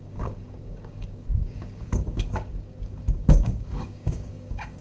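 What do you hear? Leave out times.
Vegetables being handled and set down into a stainless-steel bowl: a few scattered soft knocks and thuds.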